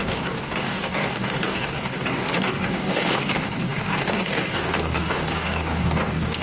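Rain falling on a car's roof and windows, heard from inside the cabin as a steady hiss dotted with small drop ticks. A low steady hum runs underneath and grows stronger about four and a half seconds in.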